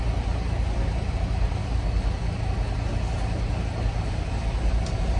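Semi-truck's diesel engine running steadily, a low rumble heard from inside the cab.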